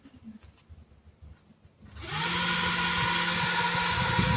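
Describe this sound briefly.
Small battery-powered DC fan motor spinning its blades.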